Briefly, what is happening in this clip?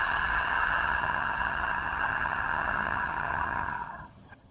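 A slow, controlled human exhalation in a breathing exercise.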